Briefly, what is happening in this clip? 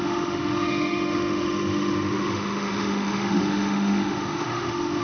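Desktop cast-film line with an SJ35 single-screw extruder running: a steady electric-motor hum with two even tones from its extruder and roller drives.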